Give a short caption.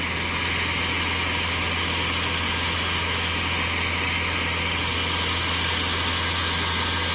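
Diesel engine of heavy paving equipment running steadily with a constant low hum.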